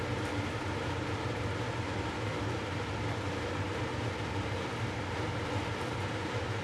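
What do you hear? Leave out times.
Cleanroom ventilation fans running, a steady low hum under an even airy hiss.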